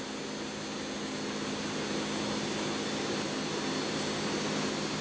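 Steady drone of running machinery, an even rushing noise with a low steady hum, unchanging throughout.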